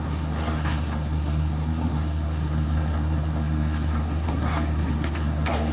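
Mini excavator's diesel engine running steadily as it works in the tree line, with a few sharp knocks, the loudest near the end.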